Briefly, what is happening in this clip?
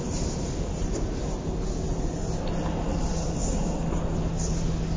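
Steady low hum under a faint hiss, with scattered light rustles and clicks.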